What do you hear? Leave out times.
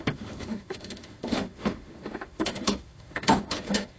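Irregular clanks, knocks and rattles of a Jeep Grand Cherokee WJ's cable-type window regulator, with its metal track, cables and motor, being handled and worked out through the opening in the door's inner shell.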